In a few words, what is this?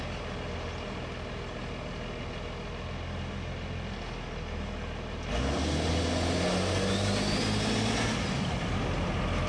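truck engine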